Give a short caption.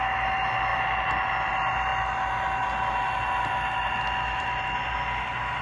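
Model freight train running along the layout track behind a Norfolk Southern model diesel locomotive.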